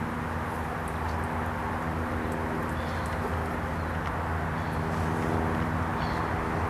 Limerick City, Co. Limerick, Ireland - walking south towards the wetlands
road traffic noise from Condell Road, propeller aircraft overhead, birds
18 July 2014, 14:26